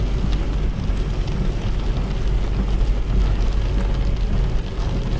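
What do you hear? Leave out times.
Rain hitting the windshield and roof of a moving car, with many sharp drop hits over a steady low road and engine rumble.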